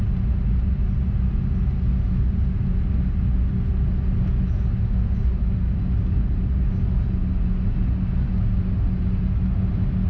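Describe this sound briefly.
Cabin noise of a Bombardier CRJ-200 regional jet taxiing: a steady low rumble from the rear-mounted turbofans at low taxi power and the cabin air, with a constant hum.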